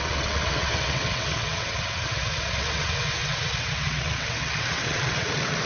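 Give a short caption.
Loaded sugarcane trucks' diesel engines running at full throttle as they climb a steep bend, a steady labouring drone that swells as each truck passes close by.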